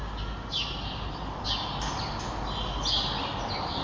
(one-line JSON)
{"title": "Früher Frühling die Vögel freuen sich", "description": "pure expression, no words.", "latitude": "52.50", "longitude": "13.40", "altitude": "39", "timezone": "Europe/Berlin"}